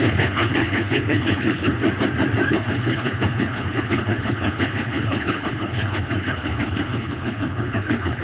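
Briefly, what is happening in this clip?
A motor or engine running with a rapid, even beat, slowly fading out.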